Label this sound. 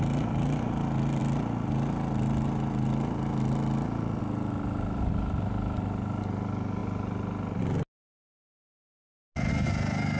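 engine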